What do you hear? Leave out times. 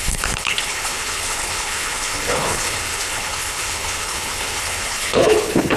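Diced tomato and boiled potato sizzling gently in a nonstick kadai over low heat.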